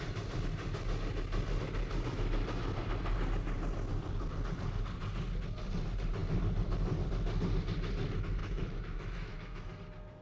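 A train running along the track, its wheels clattering over the rail joints, fading away near the end.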